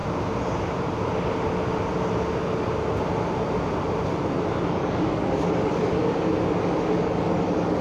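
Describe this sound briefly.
MTR M-Train electric multiple unit running through an underground tunnel, heard from inside the car: a steady rumble of wheels on rail with a constant motor hum.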